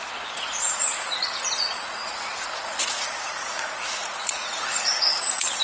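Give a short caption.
Dry twigs being snapped by hand.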